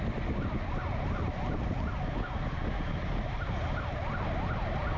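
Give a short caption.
Steady wind rushing over a bike-mounted action camera at about 45 km/h, mixed with the tyre and road noise of a road bike riding in a racing bunch.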